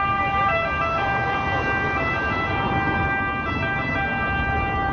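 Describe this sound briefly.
Fire engine siren sounding in steady tones that step back and forth between pitches, over street traffic noise.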